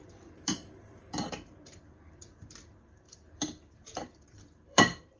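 Metal spoon clinking against glassware as peeled orange segments are scooped from a glass bowl and tipped into a glass blender jar: a handful of separate knocks, the loudest near the end.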